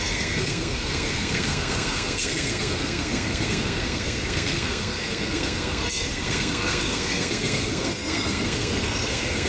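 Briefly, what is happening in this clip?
Freight train cars rolling steadily past, a loud low rumble with the wheels clacking over rail joints now and then.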